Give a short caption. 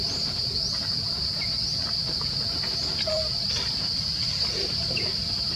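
Steady, high-pitched chorus of insects droning without a break, with a few faint short calls now and then.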